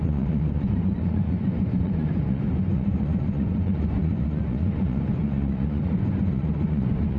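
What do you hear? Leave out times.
Steady, unbroken drone of road and engine noise from a vehicle being driven along a highway.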